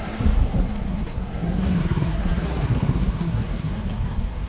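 Motorcycle engine idling, a steady low rumble with a fast, even pulse.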